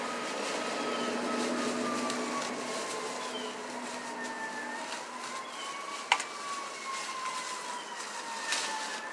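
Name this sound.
siren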